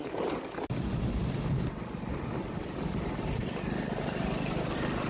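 Scooter being ridden along a road: engine and road noise with a rough low rumble, steady apart from a brief dip about a second in.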